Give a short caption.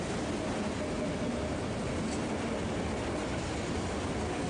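Empty autorack freight cars rolling steadily past on the adjacent track: the continuous rumble and clatter of steel wheels on the rails.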